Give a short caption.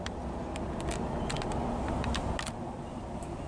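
Low steady rumble with scattered light clicks and ticks, from a hand-held camera being moved around inside a pickup truck's cab.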